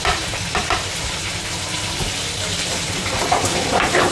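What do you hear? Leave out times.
Gloved hands coating raw chicken wingettes in breading flour on a plastic plate. Scattered light taps and clicks as pieces are pressed and turned.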